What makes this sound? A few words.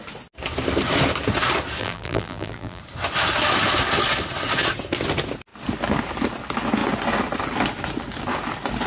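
bird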